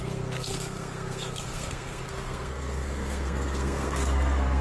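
A motorbike passing on the road, its engine a steady low hum. About four seconds in, a louder low rumble takes over for a second or two.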